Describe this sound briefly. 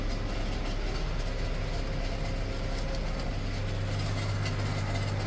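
John Deere 4255 tractor's six-cylinder diesel running steadily under load while pulling a working round baler, heard from inside the cab.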